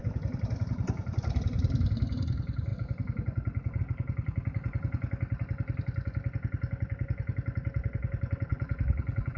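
Go-kart engine running steadily, with a fast, even low pulse and a steady whine over it.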